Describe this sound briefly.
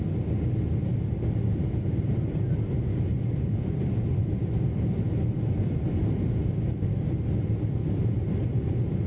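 Steady cabin noise inside a Boeing 747-8 airliner in flight: a loud, even low rush of airflow and engine noise with a faint steady high tone.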